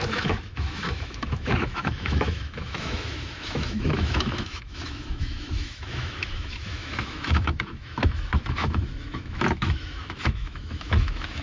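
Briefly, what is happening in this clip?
Plastic dashboard trim panel of a 2021 Ford Bronco being handled and pressed back into place: irregular clicks and knocks of plastic panel clips and trim.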